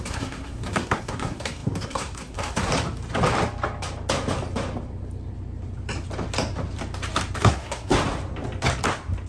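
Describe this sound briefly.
Small excavator's demolition grapple breaking up a wooden house: irregular cracking, snapping and clattering of timber and debris over the steady low hum of the machine's engine.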